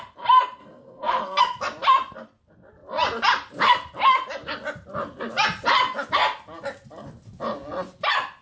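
A litter of basset hound puppies barking and rooing in short, high-pitched, overlapping calls, with a brief pause about two and a half seconds in.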